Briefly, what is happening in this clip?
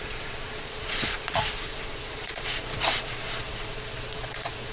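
Scattered computer mouse clicks, a few of them quick double clicks, over a steady low background hum.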